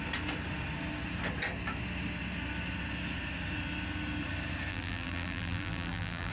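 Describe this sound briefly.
Kobelco SK200 excavator's diesel engine running steadily at work.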